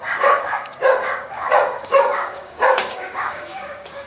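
A dog barking over and over, a bark about every half second, stopping about a second before the end.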